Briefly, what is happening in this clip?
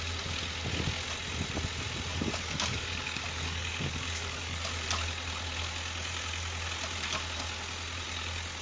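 Tractor engine running steadily as it drives a PTO-powered Calderoni FPS55 in-row rotary cutter tilling soil around fruit-tree trunks, a constant low hum with scattered sharp clicks throughout.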